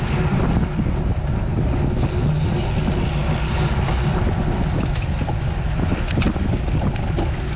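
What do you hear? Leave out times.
Steady wind rushing over the microphone of a camera riding along on a road bicycle at racing speed, heavy and deep, with no let-up.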